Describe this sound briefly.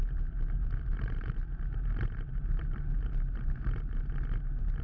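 Off-road vehicle engine running steadily under load while driving through shallow water on a flooded trail, with water splashing around the wheels.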